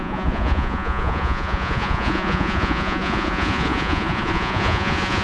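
Large rocket's engines firing at liftoff: a loud, steady rumbling roar with heavy low bass.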